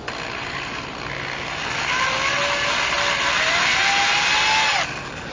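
An electric drill with a Phillips bit drives a screw through a steel plant hook's mounting plate into a wooden post. The motor whine climbs in pitch for about three seconds as the screw goes in, then stops suddenly.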